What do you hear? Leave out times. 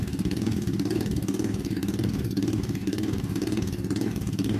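Modified Yamaha Y15ZR motorcycle's single-cylinder four-stroke engine running steadily and loudly through its exhaust, a fast even pulse with no changes in speed.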